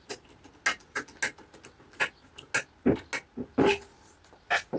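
A string of short, sharp clicks and knocks of metal parts being handled: a screwdriver working on a perforated metal carriage plate, which is then fitted onto an aluminium extrusion rail. The loudest knocks come a little past the middle.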